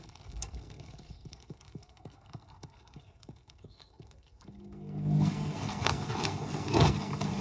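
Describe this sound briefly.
Whirlpool front-loading washing machine running with its door open: the drum rests with water trickling in.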